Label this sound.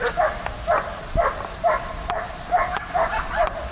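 dog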